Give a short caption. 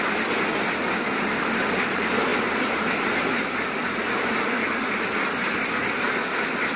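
Steady loud mechanical din of machinery running in a caged duck house, an even hiss-like noise that holds without a break.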